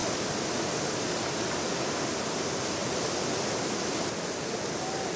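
Muddy floodwater rushing through a breach in a river embankment: a loud, steady rush of churning water, slightly lower about four seconds in.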